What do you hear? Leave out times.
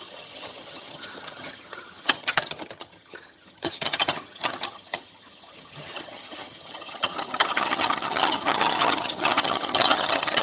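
Plastic wheels of a toy shopping trolley rolling and rattling over paving slabs, with many small clicks and knocks as it is pushed along, louder in two long stretches.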